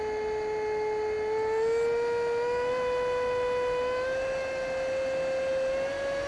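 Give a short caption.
Electric ducted fan of a foam RC F-16 jet model, heard from its onboard cockpit camera, whining steadily.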